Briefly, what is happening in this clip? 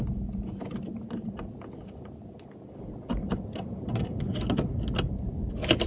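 Screwdriver working a screw out of the dome-light console's metal plate.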